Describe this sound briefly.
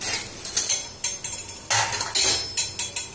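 A metal spoon scraping and clinking against an iron kadhai as a coarse spice mix is stirred in the pan.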